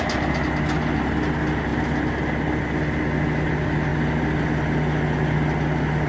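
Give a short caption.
Diesel truck engine idling steadily with a constant hum, broken by a few sharp clanks.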